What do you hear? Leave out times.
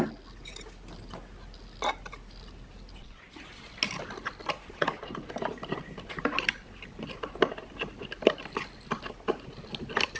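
A small driver and its metal bracket being worked loose from an old Bose Direct/Reflecting speaker cabinet with pliers and a screwdriver: scattered clicks, scrapes and metal rattles.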